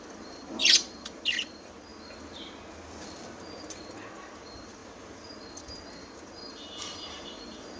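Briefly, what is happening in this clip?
Pet budgerigars chirping and warbling.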